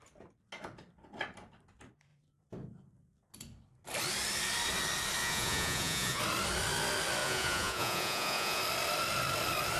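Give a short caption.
Corded electric drill driving a hole saw cutter through a wooden board to cut out a round wheel.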